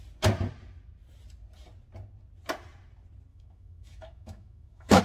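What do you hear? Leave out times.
A folding metal step stool being set down and opened.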